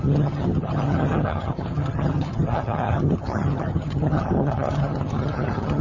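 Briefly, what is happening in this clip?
Footsteps at a walking pace on a dry-leaf-covered dirt path, with leaf rustle and steady movement noise.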